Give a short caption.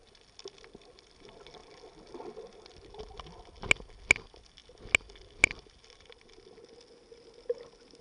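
Underwater sound picked up by the filming camera: a steady faint hum with water noise, broken by loud sharp clicks in quick clusters.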